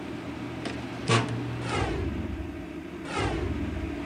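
A single sharp click about a second in as the coil's lead is plugged into the power supply, over a low steady hum, with a short hiss near the end.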